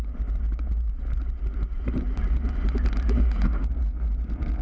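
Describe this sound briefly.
Steady wind rumble buffeting the microphone of a bike-mounted action camera, with bicycle tyres rolling and crunching over a gravel path.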